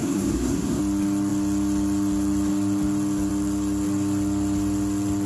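CNC T4 rotary tattoo pen running at 7 volts with a bug pin 5-round liner needle while pulling a line, a steady, even hum.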